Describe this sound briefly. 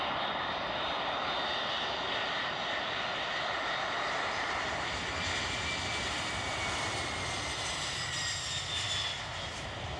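Four Pratt & Whitney F117 turbofan engines of a C-17 Globemaster III, loud, as the transport jet lands.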